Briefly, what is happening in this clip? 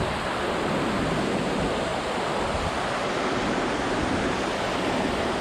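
Small creek waterfall rushing: a loud, steady wash of falling water close by.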